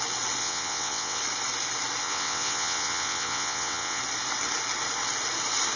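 Banana slices sizzling steadily in hot coconut oil in a frying pan.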